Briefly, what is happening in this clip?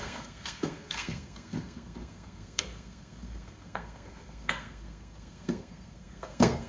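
Irregular clicks and knocks of a small box and a book being handled and set down on a wooden desk.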